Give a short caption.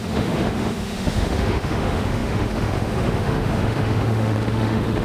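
Small drone's electric motors and propellers running with a steady hum, under loud wind rushing over the microphone; the hum shifts in pitch a few times.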